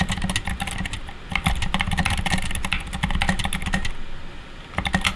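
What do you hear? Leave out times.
Typing on a RAMA M60-A custom 60% mechanical keyboard fitted with Zilent V2 silent tactile switches, which have silicone dampeners inside: a continuous patter of damped keystrokes.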